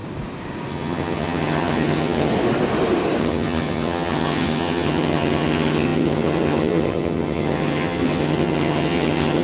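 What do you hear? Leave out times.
Freight train passing through at speed on the main line.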